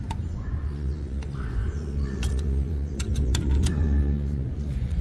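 Low engine rumble of a motor vehicle, swelling a little towards the middle, with a few light metallic clicks of an Allen key and spanner tightening a bracket screw.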